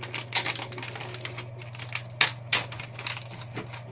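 Foil trading-card pack wrapper crinkling and crackling as hands handle it, with a run of sharp crackles, the loudest about half a second in and twice a little past the middle. A steady low hum runs underneath.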